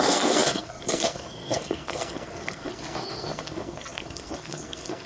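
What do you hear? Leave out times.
Close-miked eating: a person biting into and chewing food, with moist smacking clicks and occasional louder bites.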